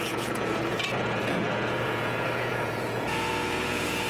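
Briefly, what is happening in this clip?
Abrasive paper or a file rasping over a katana's layered handle scales in quick, even back-and-forth strokes.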